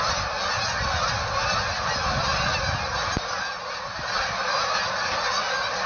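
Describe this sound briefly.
A huge flock of migrating geese flying overhead, hundreds honking at once in a loud, continuous din.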